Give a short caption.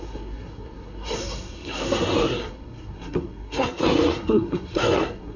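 A man slurping hot instant ramen noodles from a cup: one long slurp.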